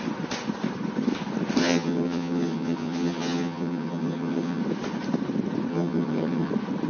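A steady low background rumble, with a few brief crackles as a plastic courier bag is cut and torn open by hand.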